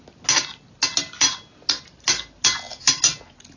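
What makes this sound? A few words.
spoon and plate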